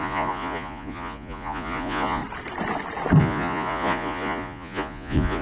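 Water splashing and sloshing as fish thrash in a seine net drawn in to the bank, with one loud thump about halfway through.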